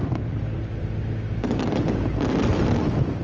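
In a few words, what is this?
fireworks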